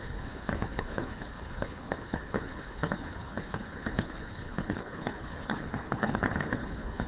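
Aerial fireworks going off: an irregular run of sharp bangs from bursting shells, with a denser crackling flurry of reports about two-thirds of the way through.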